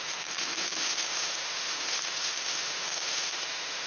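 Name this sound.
leaf litter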